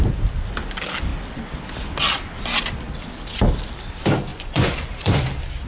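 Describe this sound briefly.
Sharp knocks and taps of stone-laying work on a scaffold.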